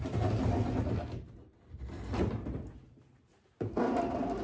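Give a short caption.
Heavy wooden workbench cabinet shoved across a concrete floor, scraping and rumbling in long pushes with short pauses.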